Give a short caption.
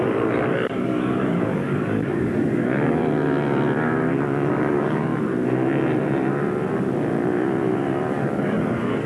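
Engines of several three-wheeled ATVs racing on a dirt track: a continuous engine drone with overlapping pitches that rise and fall as the riders throttle on and off.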